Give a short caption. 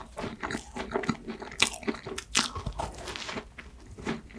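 Close-miked eating of a soft, powdered bread bun.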